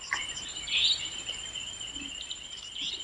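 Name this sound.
bird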